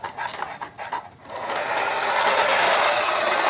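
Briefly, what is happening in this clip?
Plastic toy tracked excavator pushed by hand over a rough floor, its tracks and wheels rattling and grinding as it rolls.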